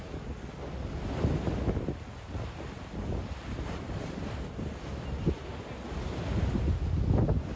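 Wind buffeting the microphone over the wash of choppy sea water around a boat, in uneven gusts that swell about a second in and again near the end.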